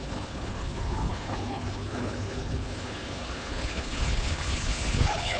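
Steady rushing hiss of water pouring from a swimming pool's row of waterfall spouts into the pool, growing louder toward the end, over a low wind rumble on the microphone.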